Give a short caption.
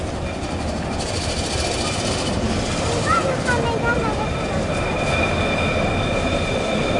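Electric railcar of the Budapest cogwheel (rack) railway running along the track.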